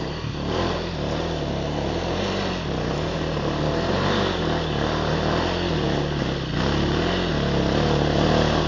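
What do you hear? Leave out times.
Enduro dirt bike engines running, the engine note wavering up and down as the throttle is worked.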